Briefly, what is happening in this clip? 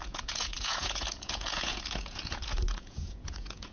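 Foil trading-card packs being torn open by hand, their wrappers crinkling, one after another.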